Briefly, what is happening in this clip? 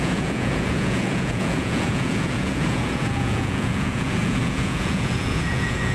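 LRT Line 1 fourth-generation light rail train arriving at a station platform.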